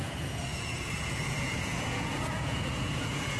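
Gas stove burner running under a pot of chicken soup: a steady hiss and rumble, with a faint, steady high tone.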